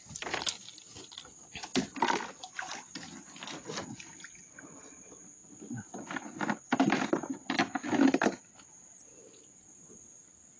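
River water splashing and sloshing, with knocks and rustles, as a man's hands reach into it over the side of a small boat among submerged branches. It comes in irregular bursts, loudest from about six and a half to eight seconds in, then stops.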